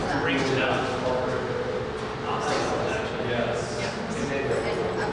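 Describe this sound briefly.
Indistinct talking in a large room.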